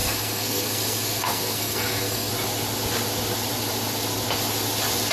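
Sliced vegetables sizzling as they are stir-fried on a high flame in a non-stick kadhai, a wooden spatula scraping through them with a few clicks against the pan and one sharp knock near the end.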